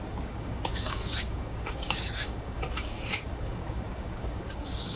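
Kitchen knife blade drawn in strokes across a sharpening stone: a faint, high scraping hiss on each pass, about one stroke a second.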